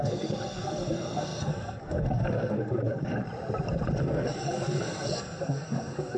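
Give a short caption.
A scuba diver breathing through a regulator underwater. A hiss on each inhale alternates with a gush of bubbles on each exhale, a few breaths in all, with quieter stretches between.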